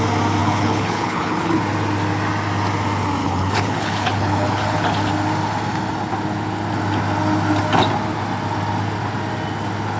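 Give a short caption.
Diesel engine of a Caterpillar M318C wheeled excavator running steadily as it works, a constant low hum.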